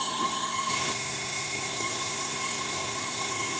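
Small DC diaphragm water pump running, a steady rapid buzz with a whining tone, circulating the water bath. About a second in it steps up slightly and a second, higher whine joins.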